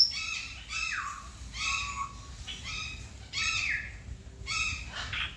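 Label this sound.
peafowl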